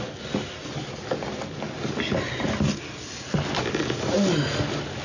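Cardboard box and packaged parts being handled: a string of light, scattered knocks and clicks with soft rustling.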